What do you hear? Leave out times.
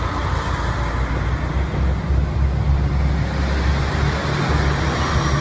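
JR Shikoku 2000 series diesel railcars accelerating away from a station, the diesel engines droning and stepping up under power as the cars rush past.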